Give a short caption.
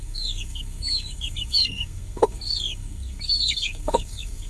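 Domestic chicks peeping nonstop, a rapid stream of high, downward-sliding peeps.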